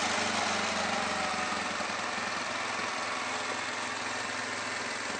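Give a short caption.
Yamaha Grizzly 450 ATV's single-cylinder engine running steadily, its level easing and rising a little over the half-minute.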